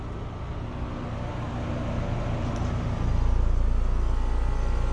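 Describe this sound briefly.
American Standard Silver Series heat pump outdoor units running in their defrost cycle with a steady hum.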